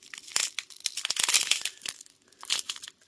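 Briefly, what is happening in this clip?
Small clear plastic bag of diamond-painting drills crinkling as fingers squeeze and turn it, the drills shifting inside.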